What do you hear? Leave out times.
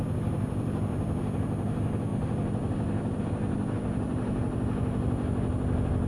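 A steady low mechanical hum, like a motor running.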